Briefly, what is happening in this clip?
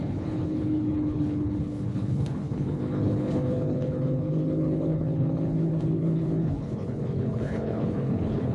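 BMW engine heard from inside the cabin on a fast lap, pulling hard with its pitch climbing steadily and dropping sharply at each upshift.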